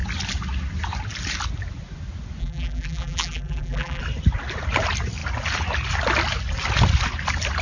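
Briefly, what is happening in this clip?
Feet wading through shallow muddy floodwater and wet grass.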